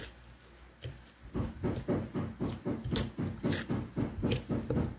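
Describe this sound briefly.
Metal spoon clinking and scraping against a ceramic bowl while stirring a wet mix of grated sweet corn, young coconut strips and brown sugar.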